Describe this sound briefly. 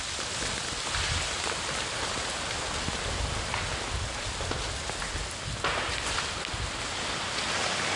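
Freezing rain falling steadily on ice-coated trees and frozen ground, a constant pattering hiss, with scattered sharp cracks and clatters.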